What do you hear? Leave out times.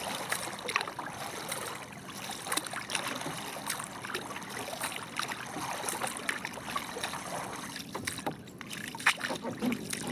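A paddle dipping and pulling through sea water beside a small outrigger canoe, with splashing and dripping from each stroke.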